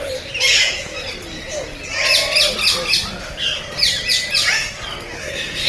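Several birds chirping, with quick runs of short, high, falling chirps about two and four seconds in.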